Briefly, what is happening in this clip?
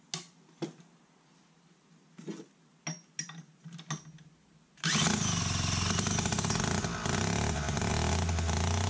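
A 1956 David Bradley 360 gear-drive chainsaw's two-stroke engine running on a little fuel poured into the tank, a sign the carburettor works.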